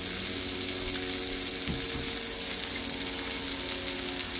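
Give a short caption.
King mackerel steak sizzling steadily in butter and garlic in a frying pan: a continuous, even, high-pitched frying hiss.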